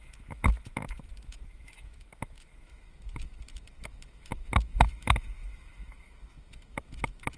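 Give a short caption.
Mountain bike riding down a bumpy grass trail, heard from a helmet-mounted camera.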